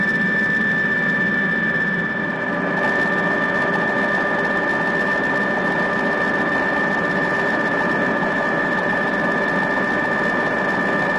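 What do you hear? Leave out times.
Helicopter in flight heard from inside the cabin: a steady high-pitched whine over a constant rushing engine and rotor noise.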